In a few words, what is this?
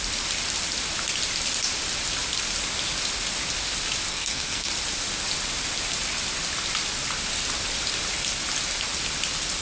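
rain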